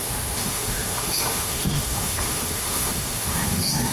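Fabric seat of a folding camping chair rustling and scraping faintly as it is handled and turned over, with one sharp knock about two seconds in.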